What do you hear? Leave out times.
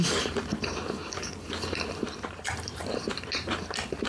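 A person chewing a mouthful of battered, deep-fried sweet and sour pork with the mouth closed.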